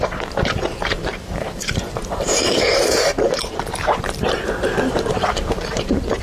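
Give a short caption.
Close-miked wet eating sounds.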